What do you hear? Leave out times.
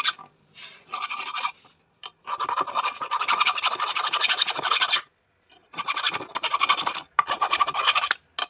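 Flat hand file rasping across a forged metal spear, in runs of quick strokes broken by short pauses.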